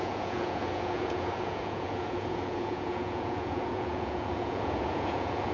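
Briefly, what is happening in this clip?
Interior running noise of a Fukuoka City Subway 1000N-series train, with its Hitachi three-level IGBT-VVVF drive, under way in a tunnel: a loud, steady rumble of wheels, motors and car body.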